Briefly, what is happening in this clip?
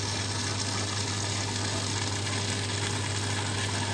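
Aquarium pump running: a steady low hum under a constant hiss of moving, bubbling water.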